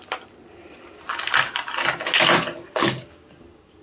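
Small plastic diamond-painting tools clicking and clattering as they are tipped out of a velvet drawstring bag onto a table, with rustling. The clatter comes in a few spells, loudest about halfway through, with a sharp click about three seconds in.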